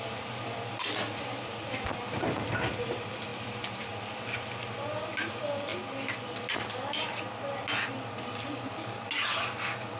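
A ladle stirring chicken pieces in coconut milk in a pan, clinking and scraping against the pan in irregular knocks, the loudest near the end.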